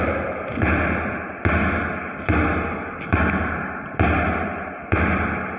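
Basketball bounced on a tiled floor in a crossover dribble, passed from one hand to the other through a bounce in the middle. There are eight bounces, a little under a second apart, each ringing on in the bare room.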